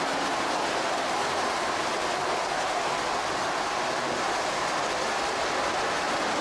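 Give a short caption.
Postwar Lionel O-gauge trains, led by Alco F-A2 diesel units, running on three-rail tubular track. The wheels and motors make a steady rushing rumble.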